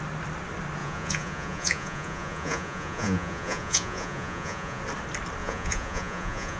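Close-up chewing and biting on crispy deep-fried duck (bebek goreng), with sharp, irregular crunches about once a second and wet mouth sounds between them.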